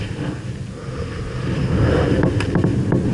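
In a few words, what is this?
handling noise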